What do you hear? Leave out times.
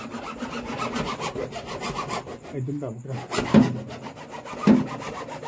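A hacksaw blade cutting through a plastic borewell column pipe with quick back-and-forth strokes and a few louder knocks along the way.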